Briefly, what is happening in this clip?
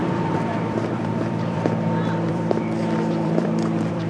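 A steady low mechanical hum with a faint higher whine above it, holding unchanged throughout, with a few light clicks.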